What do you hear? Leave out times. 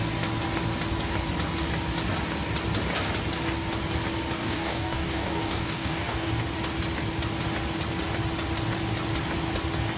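T-type baby diaper making machine running, its inverter-driven main motor turning gearboxes, shafts, timing belts and rollers: a steady, dense mechanical clatter with a constant hum and a thin high whine.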